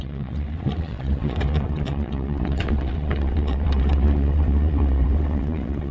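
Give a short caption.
Engine and road noise inside a moving car's cabin.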